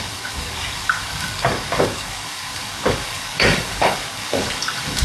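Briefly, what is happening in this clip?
Wooden spoon stirring crumbled sausage meat in a metal frying pan: scattered scrapes and taps of the spoon against the pan.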